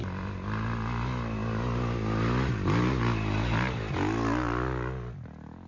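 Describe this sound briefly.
Off-road dirt bike engines revving up and down under throttle as the bikes climb a rough trail. The sound comes in several short clips.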